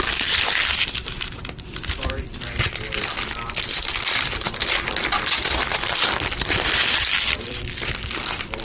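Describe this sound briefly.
Foil wrappers of 2017-18 Panini Donruss Optic basketball card packs being torn open and crinkled by hand: an irregular run of crinkling and tearing rustles with short pauses between.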